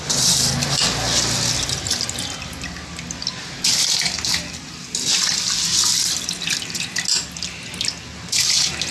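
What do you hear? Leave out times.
Large aluminium pot of spiced cooking water with freshly added soaked rice, bubbling on the stove as it comes back to the boil.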